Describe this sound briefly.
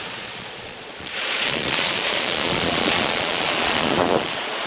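Atlantic surf breaking and washing up a sandy beach and around a rock jetty, a continuous wash that swells and eases.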